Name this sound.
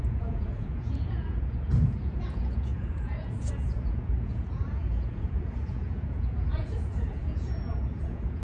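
background rumble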